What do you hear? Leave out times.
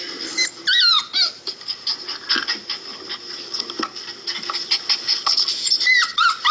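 Puppies crying from a laptop's speaker: high, thin whimpers and squeals that glide up and down.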